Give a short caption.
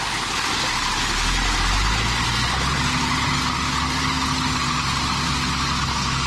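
Loaded dump truck's diesel engine running while crushed rock pours from the raised bed out the tailgate in a steady rush.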